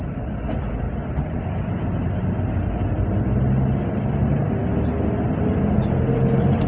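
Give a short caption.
Engine and road noise inside a moving road vehicle, the engine note rising and falling as it changes speed.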